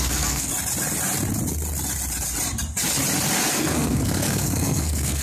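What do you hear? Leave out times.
1969 Chevrolet Camaro COPO's big-block V8 running at idle through its exhaust.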